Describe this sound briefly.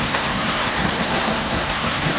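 Small waterfall.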